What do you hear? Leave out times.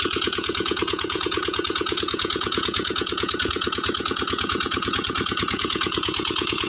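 Petter single-cylinder diesel engine running steadily with an even, rapid firing beat while it drives a tube-well water pump through a flat belt.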